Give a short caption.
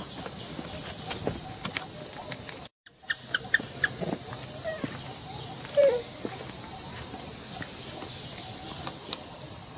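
Steady high-pitched drone of insects.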